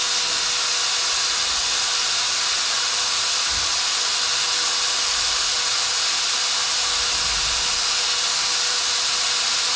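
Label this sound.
power drill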